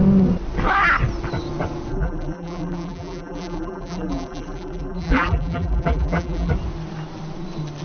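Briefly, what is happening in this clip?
A swarm of honeybees buzzing in a steady hum around their ground nest as it is dug open.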